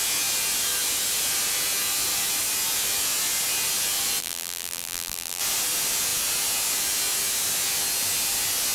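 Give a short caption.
Tesla coil firing.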